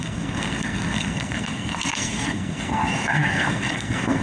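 Wrapper crinkling and scattered light clicks as gloved hands pull a Magic: The Gathering Legends booster pack out of its cardboard display box, with the sharpest click about two seconds in.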